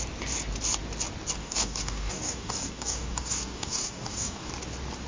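Toothbrush bristles scrubbing primrose leaves in short back-and-forth strokes, about two to three a second, brushing off pests and fungus. The strokes fade out near the end.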